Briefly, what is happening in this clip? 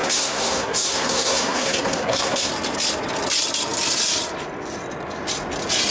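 A single sabre being swung through a kung fu form: the blade swishing and its large cloth flag flapping and snapping, with many sharp cracks and scuffs from quick footwork on asphalt.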